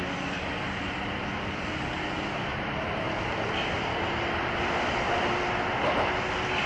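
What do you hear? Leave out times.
Amsterdam Metro electric train running.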